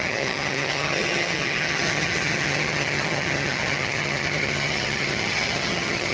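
Suzuki A100's small air-cooled two-stroke single-cylinder engine running steadily at idle, swelling briefly around one and a half seconds in.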